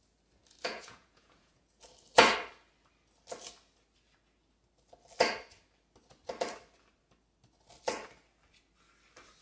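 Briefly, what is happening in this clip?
Kitchen knife chopping raw carrots on a cutting board.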